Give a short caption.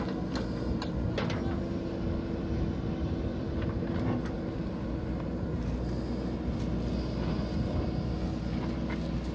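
JCB 3DX backhoe loader's diesel engine running steadily as the backhoe dumps soil and digs into a drain trench, with scattered clicks and knocks of the bucket working through stony soil.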